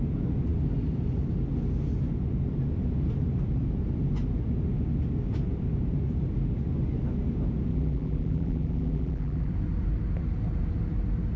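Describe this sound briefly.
Steady low vehicle rumble at a constant level, with a few faint clicks.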